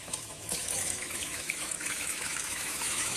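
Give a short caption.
Water pouring in a steady stream from a bucket into the top fill tray of a Hindware 38-litre air cooler, splashing down into its tank as the tank is filled.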